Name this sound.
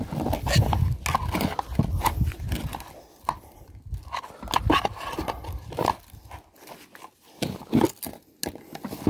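angle grinder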